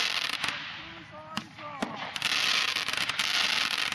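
Ground fireworks going off: a sudden hissing blast at the start that fades, a few sharp cracks in the middle, then from about two and a half seconds in a sustained hissing rush full of rapid crackling.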